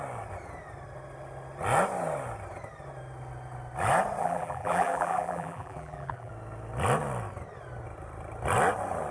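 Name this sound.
trike exhaust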